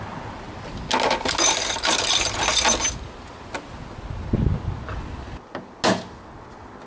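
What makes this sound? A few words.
metal parts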